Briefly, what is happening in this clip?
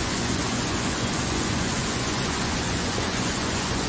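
Fast mountain river rushing over boulders and a small cascade: a steady, even whitewater rush with no change in level.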